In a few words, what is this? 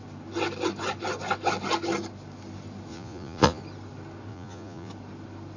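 glue bottle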